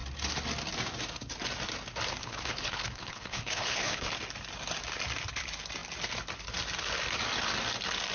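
Greaseproof paper crinkling and rustling as hands fold and wrap it into a parcel, a steady run of small crackles.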